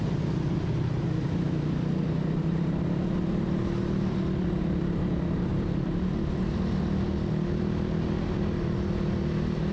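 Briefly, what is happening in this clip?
Quarter midget's single-cylinder Briggs & Stratton Animal four-stroke engine running steadily, heard from on board.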